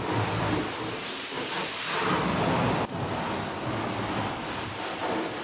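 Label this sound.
pressure washer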